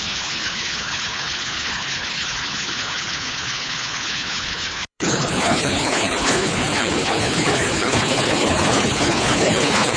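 Hailstorm: hail and heavy rain falling in a steady hiss. About halfway through, after a brief break, a louder and fuller din of hailstones pelting hard ground takes over.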